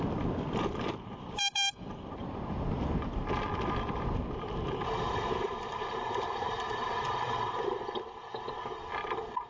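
A single short blast, about a third of a second long, from a bicycle air horn (Airzound) about one and a half seconds in, a high, piercing tone. Around it, steady wind and road rumble from riding a bike through traffic.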